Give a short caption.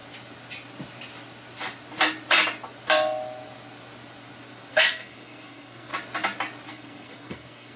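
Welding on a steel go-kart roll bar.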